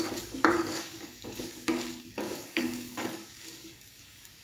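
Sliced onions sizzling in hot coconut oil in a nonstick frying pan while a wooden spatula stirs and scrapes them, about two strokes a second. The stirring stops about three and a half seconds in, leaving the sizzle alone.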